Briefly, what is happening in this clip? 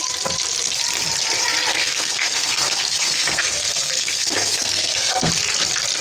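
Potato fritters in gram-flour batter deep-frying in hot oil in an aluminium kadai: a faint, steady sizzle.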